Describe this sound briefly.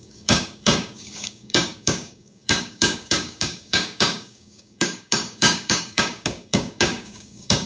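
Hand hammer striking red-hot steel over a bick iron to round it: a few light knocks.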